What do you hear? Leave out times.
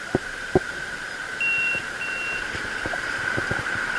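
Metal-detecting pinpointer beeping as it is probed into dug beach sand over a buried target.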